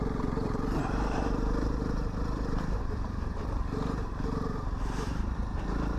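Honda CRF300 Rally's single-cylinder four-stroke engine running as the motorcycle is ridden along, its note shifting a little in pitch.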